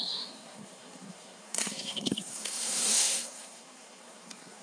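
Small songbirds giving short high calls, with a quick run of about five clicking notes a little over one and a half seconds in, over rustling and handling thumps and a swell of hiss in the middle.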